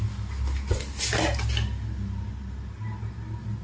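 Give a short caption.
Oracle cards handled in the hand, card stock slid and flicked against itself.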